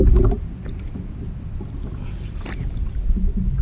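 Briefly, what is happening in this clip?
Wind buffeting the microphone and water slapping against the hull of a small outrigger boat.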